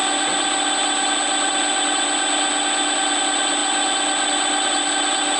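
Milling machine spindle running at speed: a steady mechanical whine with several fixed pitches and a thin high tone, unchanging throughout.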